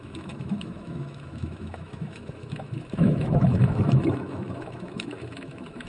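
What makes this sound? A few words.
scuba bubbles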